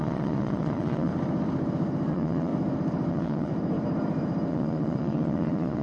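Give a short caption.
Steady drone of a diesel train's engine, heard from inside the passenger carriage, holding one even pitch throughout.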